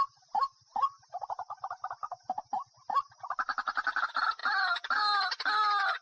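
White-breasted waterhen calling. It starts with short notes about two and a half a second, breaks into a fast stuttering run of notes about a second in, then from about three seconds in gives louder, longer croaking 'ruak' notes about twice a second.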